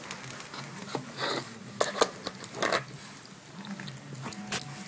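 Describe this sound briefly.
A cat chewing its food from a bowl.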